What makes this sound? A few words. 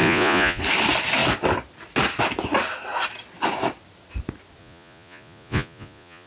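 envelope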